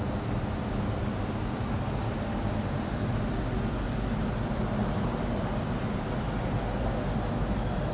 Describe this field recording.
Recorded with Zoom H6 under bridge along the canal across from the steam releasing factory.